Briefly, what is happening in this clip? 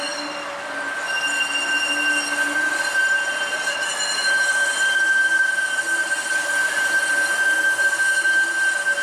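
Steel wheels of a TTC Flexity Outlook streetcar squealing as it rounds the tight curve of a turning loop.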